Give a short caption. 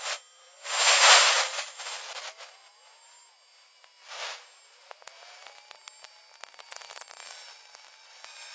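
Stratospheric infrasound recorded by a microbarometer on a high-altitude solar balloon, played back as audio.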